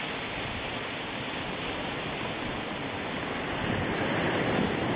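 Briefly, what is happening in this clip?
Sea surf breaking on a stony shore.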